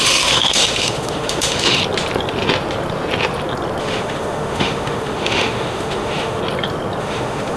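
Crunchy deep-fried chicken coating crackling and cracking as pieces are pulled apart by hand: a dense run of crunches in the first second, then scattered smaller crackles that thin out.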